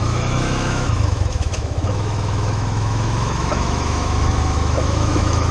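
Yamaha motorcycle engine running steadily while the bike rolls slowly at low speed, heard from a camera mounted on the bike.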